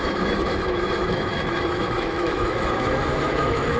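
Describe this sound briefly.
Electric pit bike's QS Motor 2000 W mid-drive motor and chain drive whining steadily under way, over a rumble of tyre and wind noise on the microphone.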